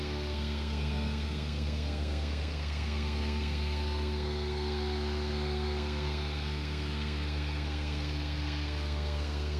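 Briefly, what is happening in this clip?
Single-engine light aircraft's engine and propeller, a steady loud drone with a deep hum, heard from inside the cabin in flight.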